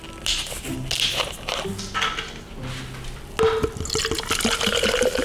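Carbonated orange Fanta poured out of its bottle, starting with a click about three and a half seconds in. It fizzes and crackles, and the filling tone rises slightly as the vessel fills.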